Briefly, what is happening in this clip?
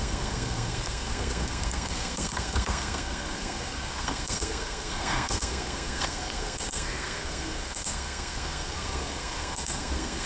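Occasional single clicks of a computer keyboard and mouse, about eight spread out, over a low steady hum.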